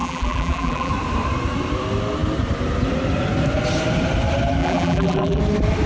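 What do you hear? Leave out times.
Sydney Trains Waratah electric train pulling out of the platform.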